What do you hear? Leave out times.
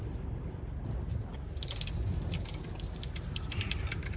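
Spinning fishing reel being wound in, bringing in a small fish on the line.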